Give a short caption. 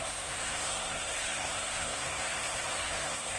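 Small fish and vegetable strips frying in oil in a wok, a steady, even sizzle.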